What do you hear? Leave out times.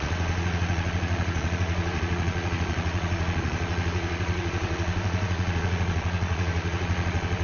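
Mini excavator's engine running steadily just after starting, while the arm and bucket are worked through the hydraulics to check a newly fitted swing-motor cushion valve for leaks.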